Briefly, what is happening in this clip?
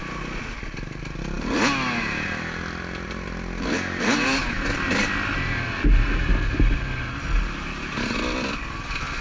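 Dirt bike engine revving up and easing off again and again as it is ridden, its pitch climbing through each acceleration.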